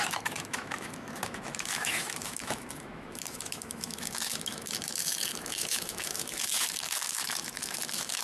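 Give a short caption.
Wrapper of a 2009-10 SP Signature basketball card pack crinkling and tearing as it is opened by hand, with irregular sharp crackles and snaps throughout.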